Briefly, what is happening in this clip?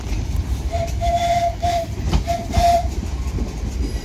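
Gatwick Express Class 387 electric multiple unit running slowly past: a low rumble of wheels on rail that swells as it nears, with frequent clicks over the joints and points.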